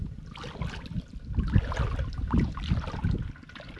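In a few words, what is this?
water splashing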